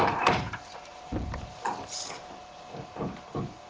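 Irregular thumps and rustling knocks of a clip-on microphone being handled, with a steady hum underneath.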